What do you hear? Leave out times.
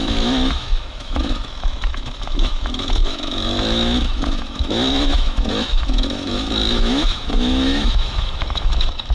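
A competition vehicle's engine run hard, its pitch climbing and dropping again and again as it goes through the gears, with scattered clatter and knocks.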